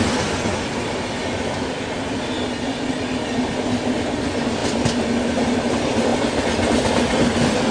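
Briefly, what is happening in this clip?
Passenger express train running, heard from an open coach doorway: steady rolling rumble of the wheels on the rails with a constant hum and rushing air.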